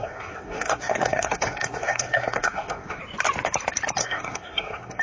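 Steel spoon stirring cashews through a damp gram-flour and spice coating in a glass bowl: a quick, irregular run of clicks and taps of the spoon against the glass, thickest about a second in and again past the middle.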